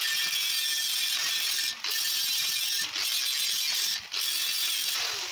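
Angle grinder grinding a rusty steel wheel rim to clean it for welding, the disc briefly coming off the metal four times. Near the end it is switched off and the motor winds down with a falling whine.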